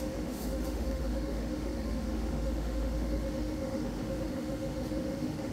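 A steady low hum with one constant tone running throughout, with a few faint light scrapes near the start as a palette knife works the sculpture paste.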